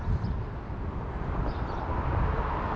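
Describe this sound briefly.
City street traffic.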